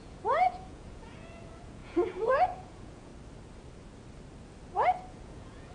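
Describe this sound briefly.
Domestic cat meowing.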